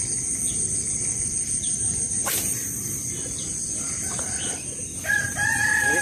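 A rooster crowing about five seconds in: one long call held at a steady pitch, dipping at its end. A single sharp click sounds a little before the middle, over a faint steady high-pitched hum.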